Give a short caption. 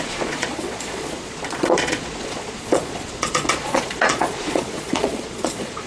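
Wooden spoon stirring meat and sauce in a large aluminium pot, giving irregular knocks and scrapes against the pot.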